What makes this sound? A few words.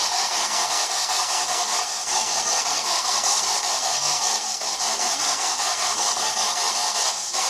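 static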